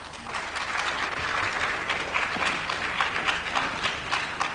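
Audience applauding, many hands clapping at once, swelling in the first second and thinning out near the end.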